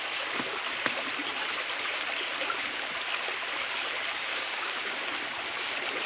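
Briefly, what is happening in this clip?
River water flowing over rocks, a steady, even rush of water.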